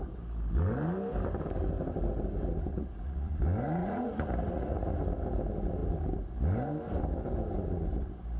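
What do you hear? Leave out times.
BMW M235i's turbocharged 3.0-litre straight-six revved in place through an M Performance exhaust.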